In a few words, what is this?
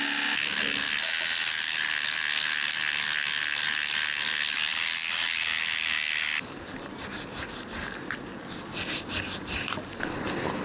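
electric toothbrush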